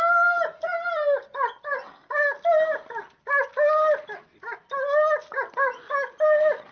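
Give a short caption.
German Shepherd whining in a long string of short, high, rising-and-falling notes, fixated on a stone it is pawing and nosing.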